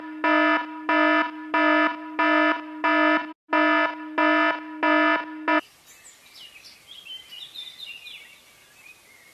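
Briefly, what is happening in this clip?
Phone alarm going off.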